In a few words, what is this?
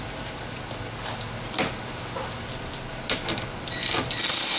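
impact wrench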